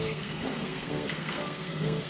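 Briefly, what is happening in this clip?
Handheld shower head spraying water onto a kitten's fur, a steady hiss.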